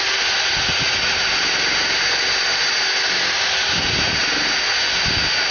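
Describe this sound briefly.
Electric drill with a mixing paddle stirring pigmented epoxy resin.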